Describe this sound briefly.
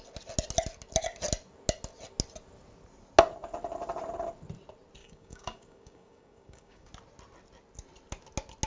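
A spoon scraping thick pumpkin puree out of a tin can into a mixing bowl.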